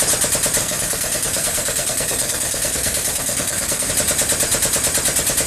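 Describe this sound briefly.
Air-powered wrench hammering rapidly and loudly as it drives a broaching press, pushing a high-speed-steel keyway broach through a cast-iron pulley bore on the final cutting pass.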